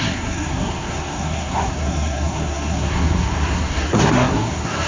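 Steel lid of a cooker built from a fuel oil tank closing with one loud metallic bang about three and a half seconds in, over a steady low hum.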